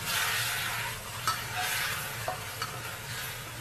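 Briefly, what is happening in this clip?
Metal spatula stirring and scraping food around a hot wok over a steady sizzle of frying, with a few sharper clanks of the spatula on the wok now and then.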